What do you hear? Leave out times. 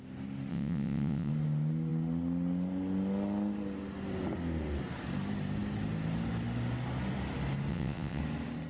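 A vehicle engine pulls up a steep climb.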